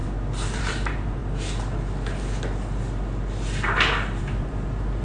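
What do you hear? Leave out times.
Pages of a prayer book being leafed through: several soft paper rustles.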